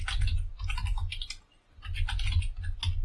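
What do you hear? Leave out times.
Typing on a computer keyboard: quick runs of key clicks in two bursts.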